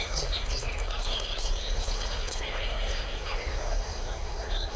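Outdoor ambience of small birds chirping, a quick run of high chirps in the first half that thins out, over a low steady background.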